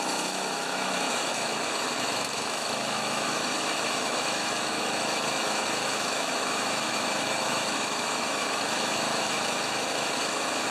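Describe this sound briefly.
Honda HRA214 lawn mower's single-cylinder OHV engine running steadily on the bench, just started after its carburettor bowl was cleaned.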